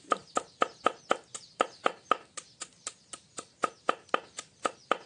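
Knife chopping through a bundle of lemongrass onto a wooden chopping block: steady, even chops, about four a second.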